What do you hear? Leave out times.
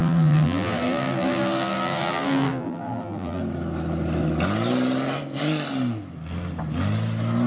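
1999 Jeep Cherokee's engine revving up and down again and again under load as the truck powers over dirt and a log pile.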